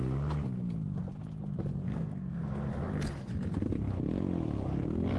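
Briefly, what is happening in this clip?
Dirt bike engine revving up and down again and again as the throttle is worked over a rough trail.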